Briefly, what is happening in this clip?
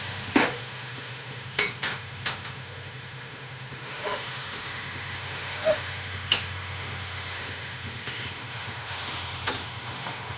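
Chicken frying and sizzling in spice masala in a pan while a spatula stirs it, knocking and scraping against the pan.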